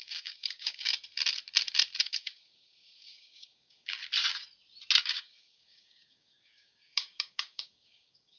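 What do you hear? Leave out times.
Small plastic toy hair-styling pieces handled and set down on a tabletop: sharp clicks and clatters, some in quick rattling runs, with brief rustling between.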